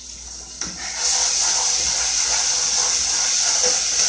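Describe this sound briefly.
Homemade seasoning frying in olive oil in a pot as it is stirred with a spoon.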